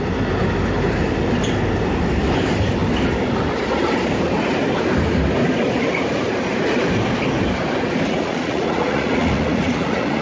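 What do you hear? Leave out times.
Freight train of gas tank wagons rolling past at speed: a steady noise of wheels running on the rails.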